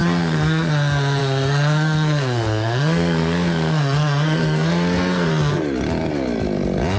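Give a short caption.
Petrol chainsaw revving in swells.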